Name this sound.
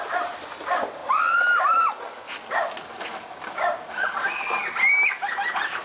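child scream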